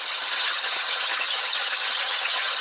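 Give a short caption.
Whole masoor lentils deep-frying in a wok of hot oil.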